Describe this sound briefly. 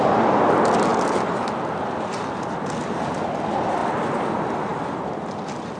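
Freight train of gondola cars shoving slowly in reverse at yard speed, with a steady rumble of steel wheels on rail.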